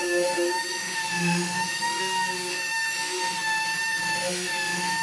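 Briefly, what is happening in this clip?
Pneumatic random-orbital palm sander running steadily with a high whine, its pitch wavering slightly, as its fine-grit Super Buflex foam disc sands a painted truck tailgate panel.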